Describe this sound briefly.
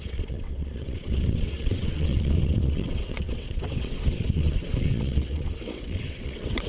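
Wind buffeting the microphone over the rumble and rattle of a mountain bike ridden fast down a dirt singletrack.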